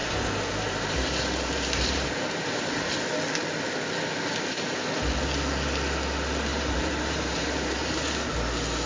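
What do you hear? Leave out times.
Diced pumpkin, bacon and onion sizzling steadily in a frying pan as a spatula stirs them, with a few light scrapes of the spatula on the pan. Under it runs the steady rush of the kitchen range-hood fan.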